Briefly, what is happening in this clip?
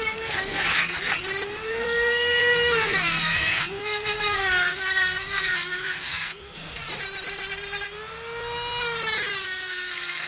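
Corded rotary tool grinding off the rivets that hold the gear to a stock Yamaha YZ250 clutch basket. Its high whine dips in pitch each time the bit bites into the metal and rises again as it eases off.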